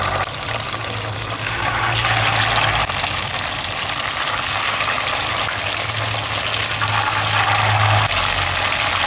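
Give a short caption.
Shrimp and tofu patties deep-frying in hot oil in a wok.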